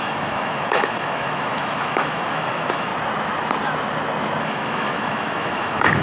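Four sharp, isolated knocks of a baseball at infield practice, as it is hit and fielded. The first and last knocks are the loudest, and a short jumble of noise follows the last one.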